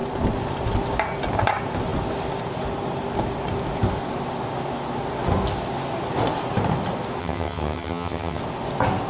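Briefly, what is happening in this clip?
Plastic spatula scraping and folding thick batter in a stainless steel mixing bowl.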